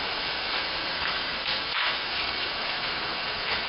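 A few faint, irregular footsteps on a hard floor over quiet room hiss.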